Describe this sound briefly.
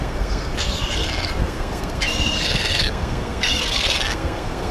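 Gulls calling.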